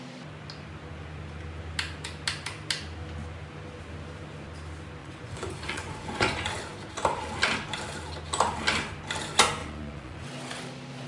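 Sharp clicks and knocks of hard plastic and metal parts being handled on a small engine: about four quick clicks, then a busier run of clicks and light knocks, the loudest near the end. Under them is a steady low hum.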